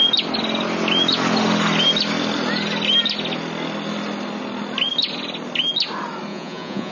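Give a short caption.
Prinias (prenjak) calling back and forth, a caged bird answering a wild one in a territorial call duel.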